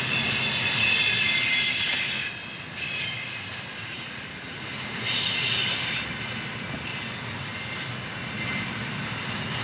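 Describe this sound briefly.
Loaded container wagons of a long freight train rolling past close by: a steady rumble of wheels on rail.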